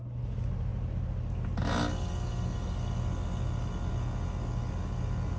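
A 3-ton central air conditioner's compressor starting through an ICM870-16A soft start. Its low hum swells over about a second, then settles into a steady run, with a short louder rush about one and a half seconds in. The start succeeds on a portable generator, drawing 42 amps at startup.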